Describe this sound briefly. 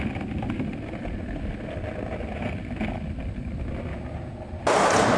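Skateboard wheels rolling and rumbling on concrete.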